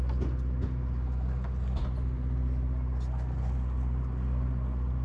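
A boat's engine running steadily with a low, even drone, with a few faint clicks and knocks over it.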